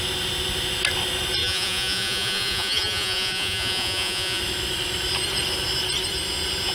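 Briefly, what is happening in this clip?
Steady hum and hiss of a FIMI X8 quadcopter's propellers holding in the air.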